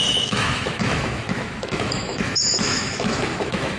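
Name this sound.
basketball dribbling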